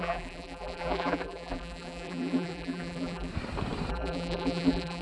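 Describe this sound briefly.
Mountain bike descending a dirt singletrack at speed: steady wind rush on the microphone and tyre roar over dirt and leaves, with the bike clattering over bumps several times.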